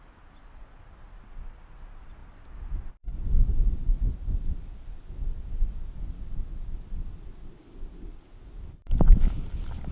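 Wind buffeting the microphone: a low rumble with no distinct sounds in it, fairly faint at first and much louder from about three seconds in.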